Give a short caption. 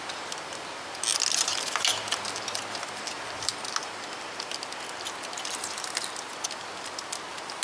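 Light clicks and rattles of fuel injector wiring connectors being squeezed and pried off with a small screwdriver.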